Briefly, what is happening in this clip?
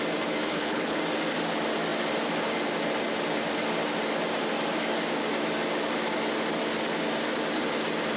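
Mini rice mill running.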